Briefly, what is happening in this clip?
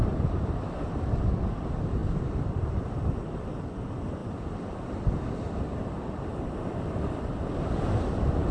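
Sea waves breaking and washing over rocks on a rocky shoreline.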